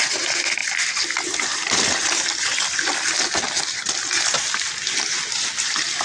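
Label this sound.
outdoor ambience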